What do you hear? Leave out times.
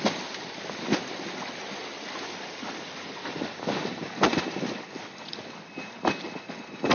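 Water rushing and splashing past a moving boat, with wind on the microphone.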